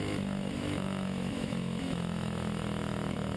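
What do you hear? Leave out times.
Racing kart engine heard from on board at full race pace.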